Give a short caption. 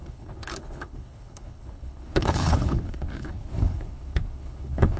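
Loosening a 13 mm dashboard mounting nut: scattered metallic clicks and taps.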